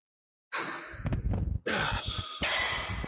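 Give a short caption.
A man breathing hard and forcefully through a set of cable pulldowns, loud rasping exhalations with short straining grunts, in two stretches.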